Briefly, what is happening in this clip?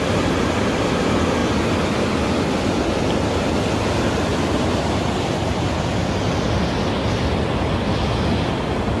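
Steady rush of a rocky mountain stream flowing below.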